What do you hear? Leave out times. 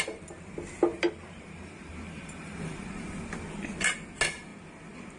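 Wooden spatula stirring thick rice kheer in a stainless steel Amway Queen pot, with a series of sharp knocks and scrapes of wood against the steel.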